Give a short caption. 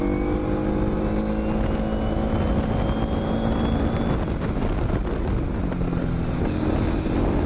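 Kawasaki KFX 700 V-Force quad's V-twin engine under way on the road, its revs climbing and levelling off several times as it accelerates. Wind rushes over the helmet microphone underneath.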